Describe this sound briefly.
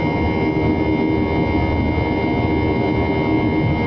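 Jet airliner cabin noise in flight: the steady rush of a Boeing 737's CFM56 turbofan and the air streaming past, heard from a window seat over the wing, with a steady whine from the engine.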